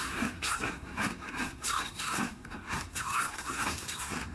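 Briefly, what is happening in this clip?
A block of crunchy, granular purple flavoured frozen ice being bitten and chewed, a dense run of crunches and crackles with hardly a pause.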